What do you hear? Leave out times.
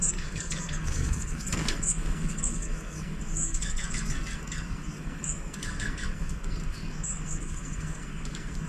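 Small songbirds chirping with many short, high calls, broken by several quick trills of rapidly repeated notes, over a steady low hum.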